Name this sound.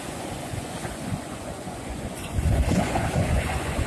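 ocean surf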